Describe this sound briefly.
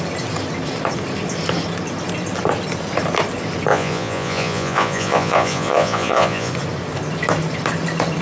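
Wooden spoon stirring a foamy mix of shaving cream, PVA glue and water in a plastic tub.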